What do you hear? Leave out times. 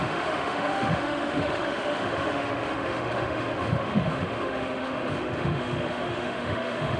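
Sur-Ron X electric dirt bike under way: a faint motor and chain whine that slowly rises and falls in pitch, over tyre hiss on wet pavement and wind, with scattered low thumps.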